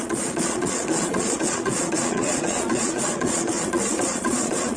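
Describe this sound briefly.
Power hacksaw machine cutting a flat metal piece: the blade reciprocating in a steady, even rhythm of rasping strokes over the constant hum of the machine.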